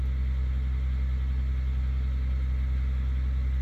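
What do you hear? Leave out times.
Rollback tow truck's engine idling steadily with a deep, even drone, with a couple of faint clicks over it.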